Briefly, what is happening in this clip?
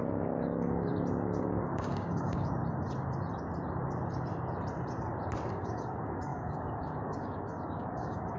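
A basketball striking the hoop and bouncing on the court.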